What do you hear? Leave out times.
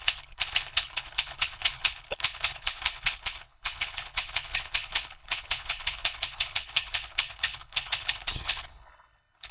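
Manual typewriter typing in quick runs of sharp key strikes, with short pauses between runs.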